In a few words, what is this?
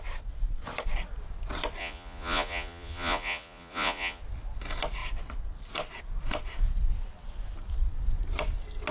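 knife chopping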